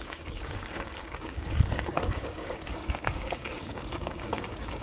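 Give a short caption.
Footsteps of a person and a dog crunching on gravel while walking at heel, an irregular run of small crunches and ticks.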